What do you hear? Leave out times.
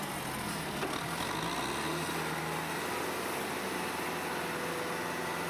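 Kubota M6040SU tractor's four-cylinder diesel engine running under load while pulling a cultivator through deep paddy mud.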